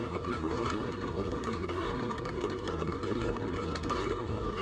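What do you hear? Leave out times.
Tram running on its rails, heard from inside the driver's cab: a loud, steady rumble and rattle.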